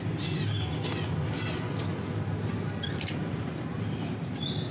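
Small birds chirping in short repeated calls, with a sharp knock a little over three seconds in, over a steady low hum.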